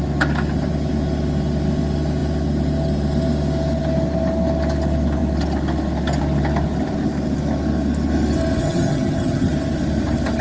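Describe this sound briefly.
Jacobsen R-311T commercial rotary mower's diesel engine running steadily as the machine drives around. A faint higher whine comes and goes a few times.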